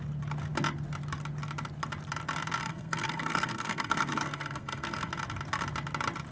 Waters Edge - Melting Snow in Downspout
This is the sound of the snow melting from the roof and coming down the the downspout on a warm March day.
Washington County, Minnesota, United States